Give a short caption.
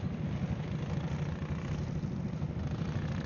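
A pack of small race karts with single-cylinder clone engines running together, a continuous engine buzz.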